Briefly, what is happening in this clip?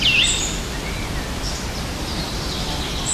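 Birds chirping: many short sliding chirps.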